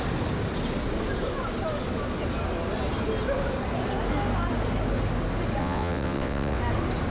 Ville Nouvelle, Tunis, Tunesien - tunis, avenue de carthage, traffic and eurasian swifts
Standing on the corner of the street in the evening. Passing by some trams and other traffic - all over in the air the sound of the birds flying low shortly before an upcoming thunderstorm.
international city scapes - social ambiences and topographic field recordings
Tunis, Tunisia, 5 May 2012